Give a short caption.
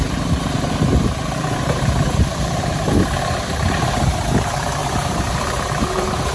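Diesel truck engine running at low speed as a truck heavily laden with sugarcane crawls along a muddy dirt track, with some clatter.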